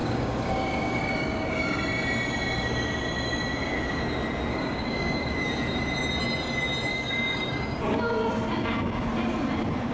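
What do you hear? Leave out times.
JR Kyushu electric multiple-unit train, an 811 series, rolling slowly over curved points, its wheels squealing in repeated high, drawn-out tones over a steady rumble.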